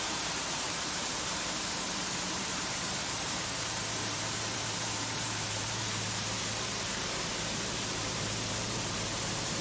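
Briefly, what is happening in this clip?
Grain augers and a combine running, with a steady rush of grain being unloaded into a pit and carried up into a silo.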